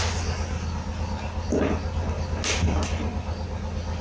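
A low steady hum with a few faint, short clicks and taps, about two seconds in and again just before three seconds.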